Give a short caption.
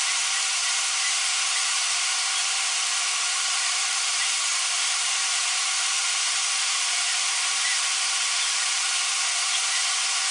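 A steady, even hiss with no separate strokes or changes.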